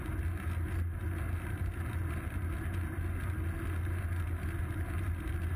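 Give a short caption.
Steady, loud wind and road rumble on a GoPro Hero 2 mounted on a moving road bike's seat post, a deep even drone with no break or change.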